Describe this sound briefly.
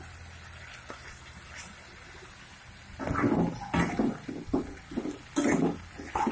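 A metal spatula scraping and knocking against a wok while stir-frying rice. There are a couple of clunks early on.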